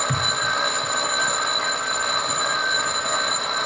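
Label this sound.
doorbell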